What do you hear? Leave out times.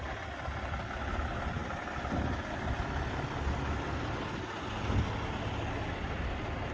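Diesel engine idling steadily, a low rumble throughout.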